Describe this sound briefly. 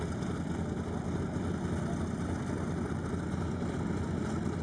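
Grumman F7F Tigercat's Pratt & Whitney R-2800 radial engines idling steadily on the ground after start-up.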